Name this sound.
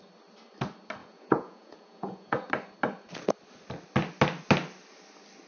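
taps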